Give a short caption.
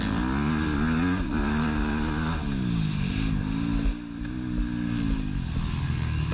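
Yamaha YZ250F single-cylinder four-stroke motocross engine heard from on the bike, revving up and falling back again and again as the rider works the throttle and gears.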